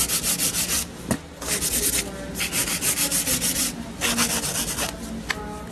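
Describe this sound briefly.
Hand nail file stroked quickly back and forth over a gel nail extension to shape and thin its free edge.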